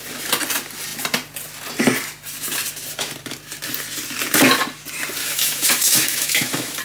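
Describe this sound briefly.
Cardboard box being opened by hand: the flaps and cardboard liner scrape, crackle and knock in irregular bursts.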